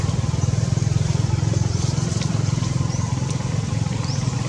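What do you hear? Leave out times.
A steady low engine hum with an even fine pulse, like a motor vehicle idling.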